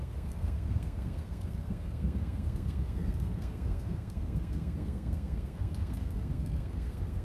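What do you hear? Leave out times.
Steady rain falling, with many small drop ticks, under a low rolling thunder rumble that swells and fades several times.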